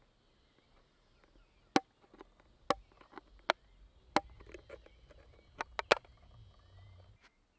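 Sharp metallic clicks and scrapes as a small blade pries the lid off a Sterno chafing-fuel can: a string of irregular clicks, the loudest around the middle and a close pair near the end.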